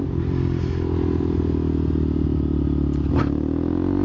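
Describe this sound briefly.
Bajaj Pulsar NS200's single-cylinder engine pulling away and accelerating through the gears. Its pitch climbs.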